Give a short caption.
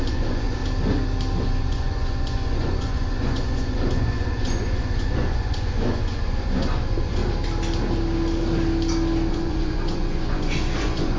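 Steady drone of dairy milking equipment running.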